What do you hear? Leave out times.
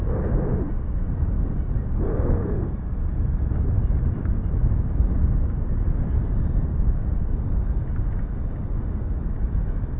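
Steady low rumble of wind on the microphone and tyre noise from a camera on a moving bicycle.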